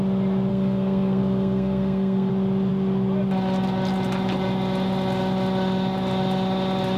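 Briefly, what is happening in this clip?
Excavator's diesel engine running steadily at a constant pitch.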